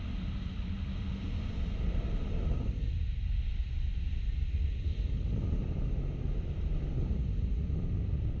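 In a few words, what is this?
wind noise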